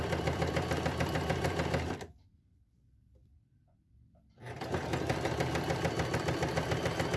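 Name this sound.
sewing machine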